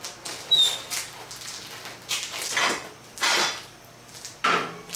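A brief high squeak, then several sharp knocks and scuffs as a person gets off a welded mild-steel minibike frame and steps away on a concrete floor.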